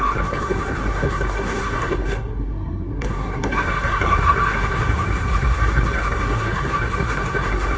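Xprinter XP-350B thermal barcode label printer running, its motor whining steadily as it feeds and prints labels. It stops briefly about two seconds in, then runs again until near the end.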